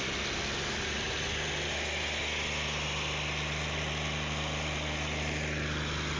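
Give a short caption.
Swaraj 855 and Swaraj 744 XT three-cylinder diesel tractor engines running hard under load in a tractor tug-of-war, the 855 pouring black smoke.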